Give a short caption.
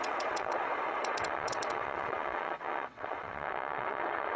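Johnson Messenger 130A CB radio receiving on an open channel: loud steady static hiss from its speaker with scattered crackles. The hiss cuts out briefly a few times.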